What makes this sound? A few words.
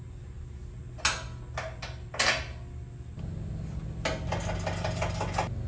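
bumper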